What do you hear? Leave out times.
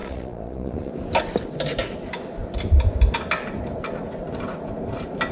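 Irregular metallic clicks and clinks of a 12 mm socket on an extension working the exhaust header flange nuts onto their studs on a Honda Africa Twin 1100.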